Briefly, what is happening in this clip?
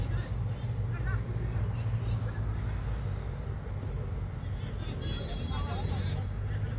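Outdoor football-pitch ambience.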